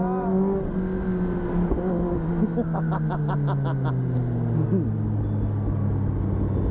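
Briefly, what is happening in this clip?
Kawasaki ZX-10R inline-four engine running while riding in traffic. Its note rises slightly.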